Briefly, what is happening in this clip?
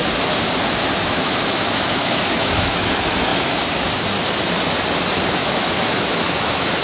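Waterfall plunging down a rock face into a pool: a steady, even rush of falling water.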